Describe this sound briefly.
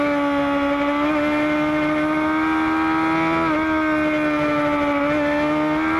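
Sport motorcycle engine at high revs, recorded from the bike's own onboard camera.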